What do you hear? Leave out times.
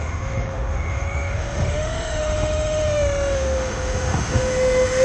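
64 mm electric ducted fan of a 3D-printed RC J-10 jet whining steadily in flight, its pitch drifting a little.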